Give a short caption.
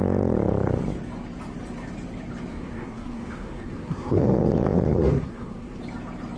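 A sleeping pug snoring loudly.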